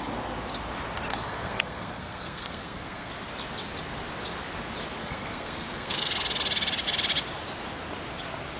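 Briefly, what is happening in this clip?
An adult blue tit sounding its alarm at a person near the nest.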